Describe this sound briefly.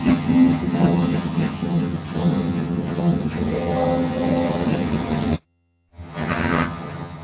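Heavy diesel truck engines labouring in deep mud.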